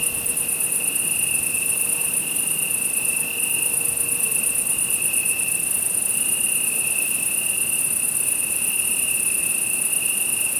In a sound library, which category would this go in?
Soundscapes > Nature